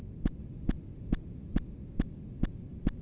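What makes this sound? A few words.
soundtrack pulse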